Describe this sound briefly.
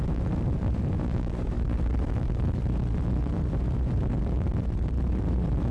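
Small FPV racing quadcopter's brushless motors and propellers running, loud and close, with a steady buzzing drone as it flies.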